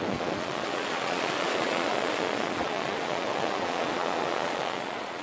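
Small waves breaking and washing up a sandy beach: a steady rush of surf that swells and then eases a little near the end.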